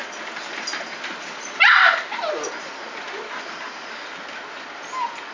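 A Samoyed gives one loud, sharp yelp about one and a half seconds in, falling in pitch and trailing off, and a brief faint squeak a few seconds later, during rough play.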